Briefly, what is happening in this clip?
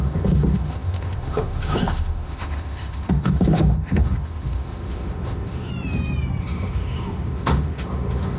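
Split firewood logs being set and stacked on the stone floor of a brick wood-fired oven: a series of wooden knocks and clunks.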